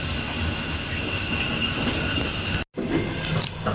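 Steady rumble and rattle of trains in motion, heard from aboard a moving passenger train as a rake of P65 boxcars passes close alongside. The sound drops out for an instant about three seconds in, after which the rumble resumes with a few sharp clicks.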